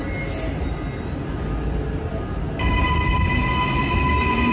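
Narrow-gauge train rumbling along the rails. About three seconds in, a steady high-pitched squeal from the wheels sets in and the sound gets louder.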